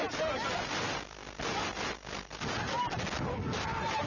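Rugby players' distant shouts and calls during a ruck, over a rough, irregular crackling noise.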